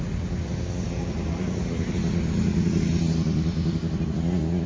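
Road traffic passing close through a city intersection: a van and then a motorcycle, a steady engine drone that grows louder past the middle and stops suddenly at the end.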